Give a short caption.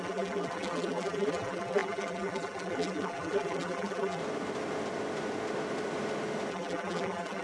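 Strecker sheeter running.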